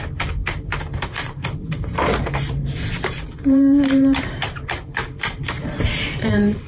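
Paper pages of a discbound Happy Planner clicking and snapping as they are pressed onto the rings' discs and flipped, a quick, uneven run of sharp clicks. A short hummed voice sounds about three and a half seconds in.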